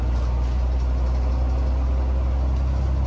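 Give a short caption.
Alexander Dennis Enviro 500 MMC double-decker bus's Cummins diesel engine under way, heard from inside the passenger cabin.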